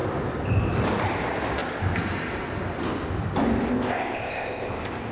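Squash rally: the ball striking rackets and walls in a string of sharp knocks, with short high squeaks of court shoes on the wooden floor.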